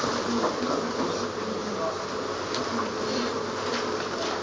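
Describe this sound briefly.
Classroom room tone: a steady hum and hiss, with occasional faint clicks and paper rustles as students handle their textbooks and write.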